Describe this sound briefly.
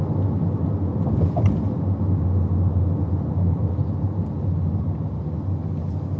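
Steady low rumble of car cabin road and engine noise while riding in a moving car.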